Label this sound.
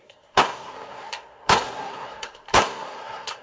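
pistol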